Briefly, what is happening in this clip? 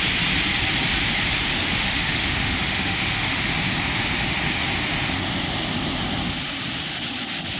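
Waterfall and white-water rapids rushing through a rocky gorge: a steady roar with a deep rumble underneath.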